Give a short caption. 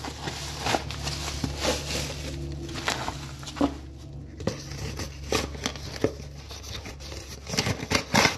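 Cardboard shipping box being opened by hand and bubble wrap handled and pulled out: irregular crackling, crinkling and rubbing, with a few sharper cracks.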